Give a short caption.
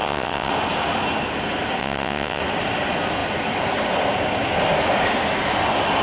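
Los Angeles Metro Red Line subway car running between stations through the underground tunnel, heard from inside the car as a loud, steady roar of wheels, rails and running gear.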